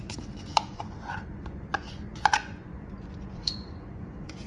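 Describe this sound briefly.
Spoon scraping and scooping yogurt into a bowl, with a few sharp clinks of the spoon against the bowl, over a low steady hum.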